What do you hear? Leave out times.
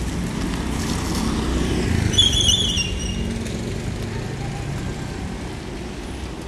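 Street ambience in light rain.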